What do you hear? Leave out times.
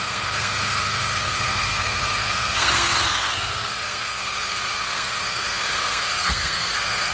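Electric drill boring through a steel mounting bracket held in a vise.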